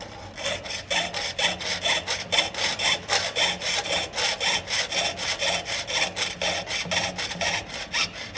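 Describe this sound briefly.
Jeweler's saw blade cutting through thin copper sheet on a wooden bench pin, in quick rasping back-and-forth strokes.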